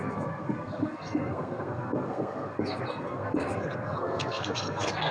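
Marker pen writing on a whiteboard: a longer scratchy stroke in the first half-second, then short soft taps and brief high squeaks as letters and lines are drawn.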